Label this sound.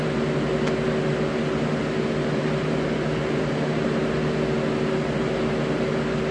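machine hum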